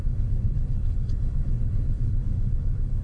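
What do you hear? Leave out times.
Car engine idling, heard inside the cabin as a steady low rumble, with scattered small clicks and clinks of a metal fork against a ceramic plate while eating.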